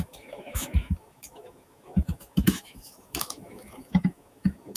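Scattered keystrokes and clicks on a computer keyboard, single taps and short pairs with pauses between them, about nine in all.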